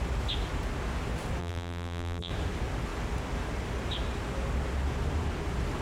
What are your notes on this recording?
Birds and Traffic Sound, Zoom H4n+Rode NT4